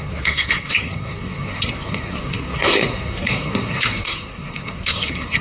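A metal spoon clicking and scraping against a plate while scooping rice and curry, with close-up chewing and biting; one louder mouthful about halfway through.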